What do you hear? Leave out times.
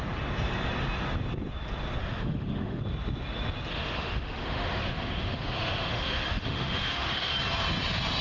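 Boeing 777-300ER's two GE90-115B turbofans on final approach, passing low overhead.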